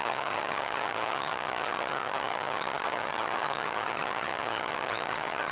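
Steady outdoor background hiss, with a few faint bird chirps.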